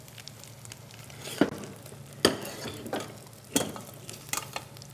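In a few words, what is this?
pots and utensils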